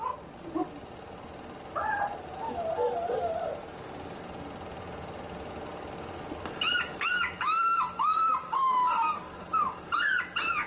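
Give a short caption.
A small dog whining.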